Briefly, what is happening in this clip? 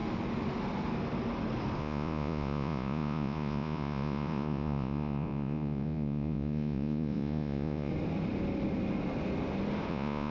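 Sportsman modified dirt-track race car's V8 engine heard from inside the cockpit, running hard on and off the throttle.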